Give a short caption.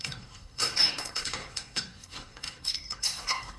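Screwdriver prying and tapping copper tube stubs out of the perforated steel end plate of an air-conditioner coil held in a bench vise: irregular metallic clinks, scrapes and short ringing taps as the copper is stripped from the coil for scrap.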